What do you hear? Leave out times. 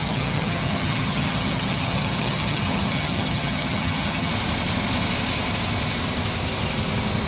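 Fishing boat's engine running steadily under way, heard from inside the cabin, with a fast even low throb and a constant rushing noise over it.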